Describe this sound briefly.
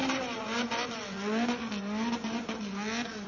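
Car engine revved hard.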